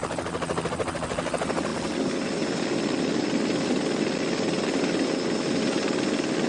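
Helicopter rotor chopping in a fast, even pulse over a steady engine hum. About a second in it gives way to a steady rushing noise with a faint level hum.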